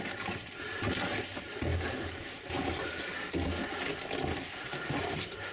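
Footsteps crunching on loose rock and gravel, an uneven walking pace of short scuffing steps.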